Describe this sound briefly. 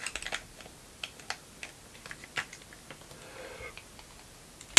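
Plastic clicks and snaps as the grey plastic shell of a DJI Robomaster S1 gimbal is pried open with a plastic opening tool, its retainer hooks giving way.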